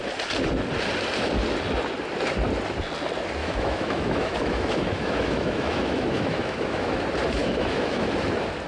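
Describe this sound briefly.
Wildebeest at the Mara River.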